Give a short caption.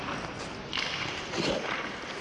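Ice-skate blades scraping and carving on rink ice.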